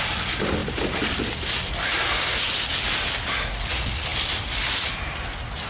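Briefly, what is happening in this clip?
Several sharp knocks and clatters of parts being handled.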